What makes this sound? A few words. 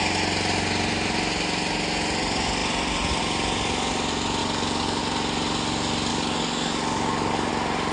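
generator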